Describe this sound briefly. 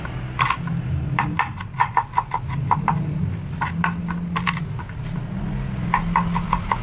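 Kitchen knife chopping and mincing garlic on a plastic cutting board.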